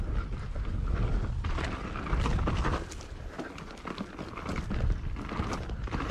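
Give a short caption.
Mountain bike riding fast over rough ground: heavy wind rumble on the microphone, with tyre noise and frequent knocks and rattles from the bike.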